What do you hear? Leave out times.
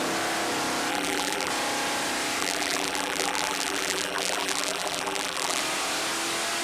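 Nelson Racing Engines 632-cubic-inch naturally aspirated, carbureted big-block Chevy V8 running on an engine dyno.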